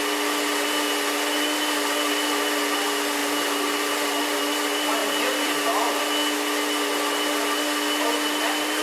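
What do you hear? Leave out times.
Countertop blender running steadily, blending a yogurt mixture: a constant motor whine with a hiss, holding the same pitch and level throughout.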